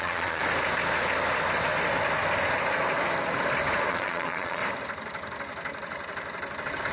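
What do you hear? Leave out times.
2003 Ghazi tractor engine running under load while it drives a front-mounted chain reaper cutting standing wheat.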